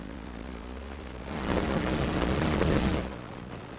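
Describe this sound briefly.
Steady low electrical hum from an old tape transfer with no other sound.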